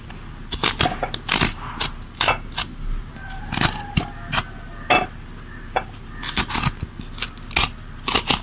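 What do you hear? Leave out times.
Knife blade scraping the skin off a mango ginger root in short, irregular strokes.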